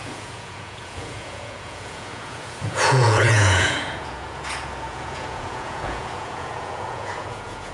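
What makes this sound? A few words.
breath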